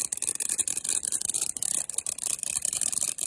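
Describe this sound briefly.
Ground fountain firework spraying sparks.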